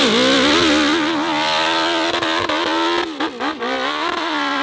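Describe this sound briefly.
Hill-climb motorcycle engine revving hard under load up a steep dirt slope, the revs rising and falling as the throttle is worked.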